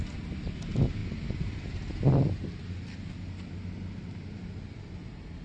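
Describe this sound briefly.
A few dull thumps from handling an open car door.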